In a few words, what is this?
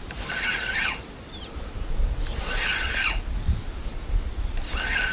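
fishing reel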